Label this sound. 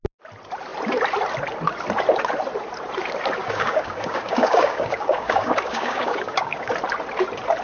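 water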